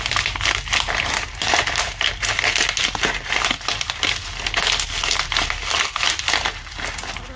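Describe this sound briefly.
Clear plastic piping bag crinkling as it is squeezed and kneaded by hand, pushing out beads and confetti. A few scattered clicks come first.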